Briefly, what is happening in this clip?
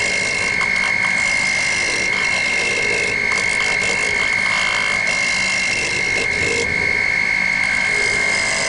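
Wood lathe running while a gouge cuts across the outer face of a large spinning wooden disc, trimming off the out-of-balance areas: a steady high whine over the hiss of the cut.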